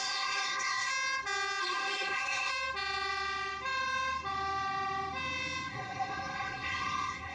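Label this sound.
siren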